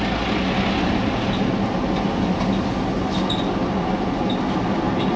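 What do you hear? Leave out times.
Steady engine and road noise of a vehicle driving.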